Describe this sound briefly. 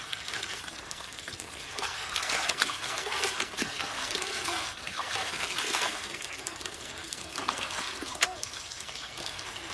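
Water sloshing and trickling in a metal basin as hands wash and scoop in it.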